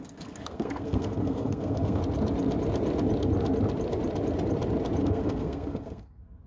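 Ridable live-steam miniature locomotive under way, its exhaust and running gear beating in a fast, even rhythm that grows louder about half a second in. The sound cuts off suddenly about five and a half seconds in, leaving only a faint background.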